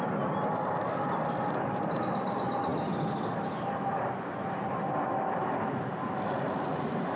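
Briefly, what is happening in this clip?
Jet airliner flying low overhead: the steady noise of its engines.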